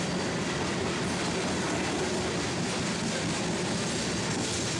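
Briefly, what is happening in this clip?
Loaded coal cars of a freight train rolling steadily past on steel rails, an even, unbroken wheel-on-rail noise.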